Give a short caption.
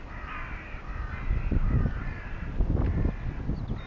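A crow cawing repeatedly, a run of about six harsh calls.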